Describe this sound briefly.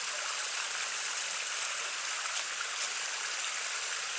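Steady rush of a creek running over rocks.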